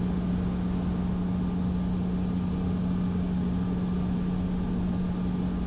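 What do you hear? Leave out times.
Cabin drone of a CRJ-700's rear-mounted GE CF34 turbofans at taxi power: a steady low hum holding one pitch over an even rush of engine and airflow noise.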